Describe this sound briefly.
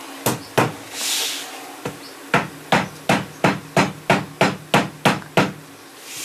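Hammer tapping on luxury vinyl plank flooring laid over a plywood subfloor to seat the planks.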